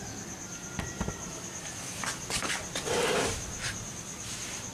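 Light workshop handling sounds: a few sharp clicks and a short rustling scrape a little past the middle, over a steady faint high whine.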